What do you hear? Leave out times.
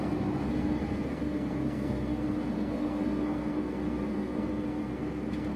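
Volvo double-drum asphalt roller's diesel engine running steadily as it works over fresh asphalt.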